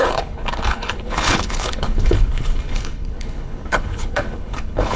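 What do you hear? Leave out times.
Rustling and light knocks of unpacking by hand: a zippered goggle case is set down and a cardboard box and its packing are handled.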